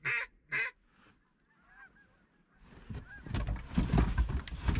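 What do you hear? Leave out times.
Geese honking.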